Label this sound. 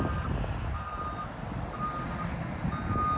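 reversing alarm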